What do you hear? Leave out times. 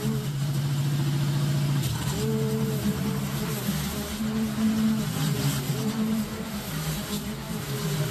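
Petrol walk-behind lawn mower engine running under load as it cuts through long, overgrown grass, its pitch wavering and dipping at times as the thick grass drags on it.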